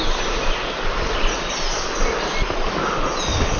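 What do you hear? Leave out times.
Creek water running in a steady rush.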